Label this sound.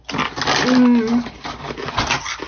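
chip bag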